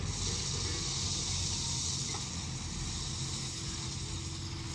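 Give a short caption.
JCB 4DX backhoe loader's diesel engine running steadily as the machine drives over gravel.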